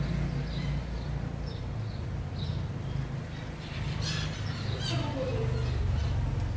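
A bird chirping repeatedly, about two short high chirps a second, over a steady low rumble. A few clicks come about three and a half seconds in, and a brief falling tone just after.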